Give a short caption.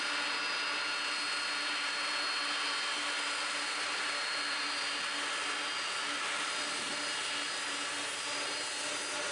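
Boeing 747-400's four turbofan engines whining steadily at taxi power as the jet rolls past.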